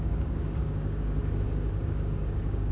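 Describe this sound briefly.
Steady engine hum and road noise heard inside a moving city bus.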